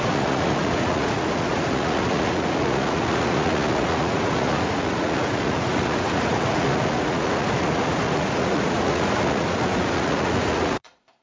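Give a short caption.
Glacial meltwater river rushing through a narrow rock gorge.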